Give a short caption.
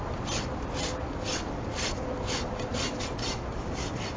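Steel hoof rasp drawn in repeated strokes across a horse's hoof wall. The strokes file away split, crumbly edges of a brittle hoof. They come in runs.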